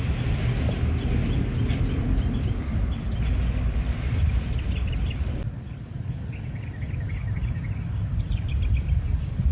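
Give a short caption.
Outdoor pondside ambience: a steady low rumble with faint short bird chirps.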